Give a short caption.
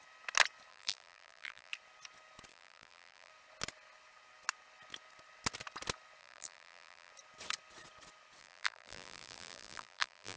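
Workshop handling sounds: scattered clicks and light knocks of wooden frame parts, screws and a cordless drill being moved about on a workbench.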